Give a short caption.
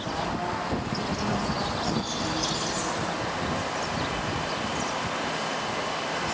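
CP Class 3400 electric multiple unit pulling away and passing close by, its running noise steady and a little louder as it goes past.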